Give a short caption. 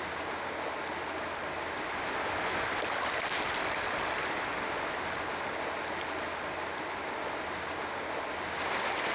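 A shallow, stony stream running, with spawning salmon splashing at the surface now and then.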